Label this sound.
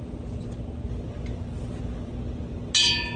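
bell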